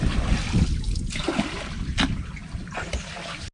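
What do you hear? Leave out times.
Water splashing and sloshing as a long pole is driven into the water to push a small boat along, in uneven surges.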